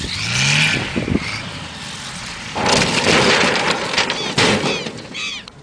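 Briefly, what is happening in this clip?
Light propeller aircraft flying low and landing, recorded on amateur video with wind rushing on the microphone.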